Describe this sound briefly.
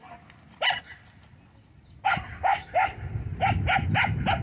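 Young Australian cattle dog/border collie mix barking while herding livestock.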